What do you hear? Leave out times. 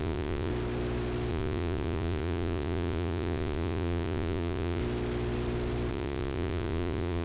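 Steady electrical hum with a few held low tones under a constant hiss, with no distinct events.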